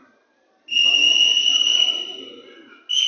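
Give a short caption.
A referee's whistle.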